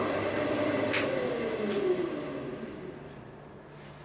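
Homemade disc sander's electric motor winding down after being switched off, its hum falling steadily in pitch and fading as the disc coasts to a stop. A single sharp click about a second in.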